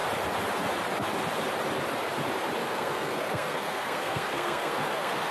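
Steady rush of flowing water, like a waterfall or stream, with two faint low thumps in the middle.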